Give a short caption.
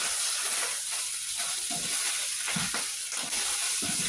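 Scrambled eggs with nopalitos sizzling in a hot frying pan, a plastic slotted spatula stirring and scraping them with scattered light taps.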